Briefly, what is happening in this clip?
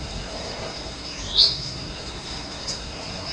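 A bird calling.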